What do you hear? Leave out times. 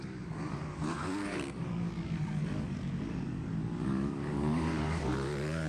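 Motocross bike engines revving on a dirt track, their pitch rising and falling again and again as the riders accelerate and shift through the gears.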